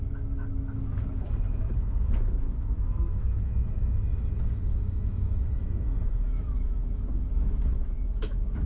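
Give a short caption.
Mercedes-Benz Citaro CNG city bus's gas engine running as the bus drives off. There is a steady low rumble, a whine that rises as it speeds up and falls again as it slows, and runs of regular ticking.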